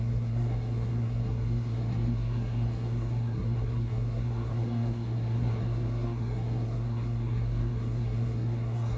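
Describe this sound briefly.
Steady low machine hum in a subway station, holding one pitch with no train arriving or departing.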